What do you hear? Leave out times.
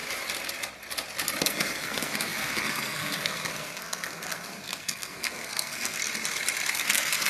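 HO scale model trams running on their track, their small electric motors and wheels making a steady whir.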